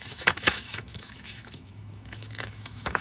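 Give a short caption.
Paper CD booklet being handled and its pages turned, making irregular rustles and sharp crisp flicks.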